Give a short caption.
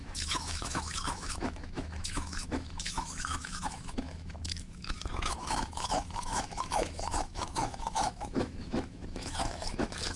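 Hard hollow cylindrical ice cubes being bitten and chewed right at a clip-on microphone: a continuous run of sharp crunches and cracks.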